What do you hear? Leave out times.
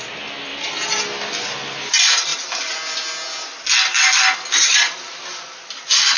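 Steel file rasping against the edge of a ceramic wall tile in several bursts of quick scraping strokes.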